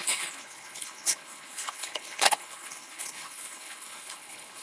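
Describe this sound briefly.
A nanny goat licking her newborn kid in straw.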